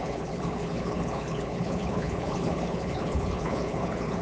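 Aquarium aeration bubbling, with air bubbles rising in streams and breaking and dripping at the water surface. A steady hum runs underneath.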